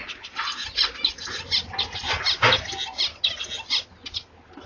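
Zebra finches giving a quick series of short chirping calls, mixed with a brief flutter of wings as one bird flies across the cage.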